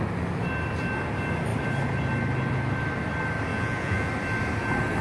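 CAF light rail train running with a steady low hum and a thin high whine that comes in just under a second in.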